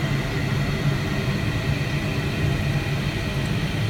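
Toilet tank fill valve running as the tank refills, heard as a faint, steady hiss of water.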